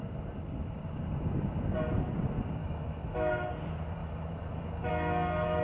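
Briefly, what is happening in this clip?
Steady low rumble from a Boeing 777-300ER airliner and its tow tug during pushback.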